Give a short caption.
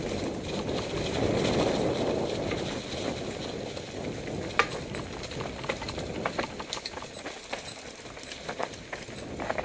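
Mountain bike riding downhill over a trail of dry leaves and stones.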